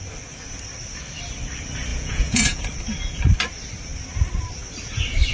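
A few light knocks and clicks from utensils being handled during kebab preparation, over a steady high insect chirr in the background.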